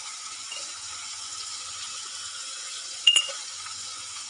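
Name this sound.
frying food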